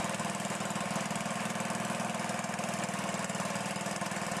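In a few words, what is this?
tractor engine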